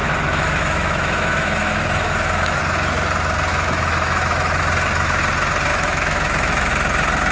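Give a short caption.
New Holland 3630 TX tractor's three-cylinder diesel engine running at a steady idle as the tractor rolls slowly forward.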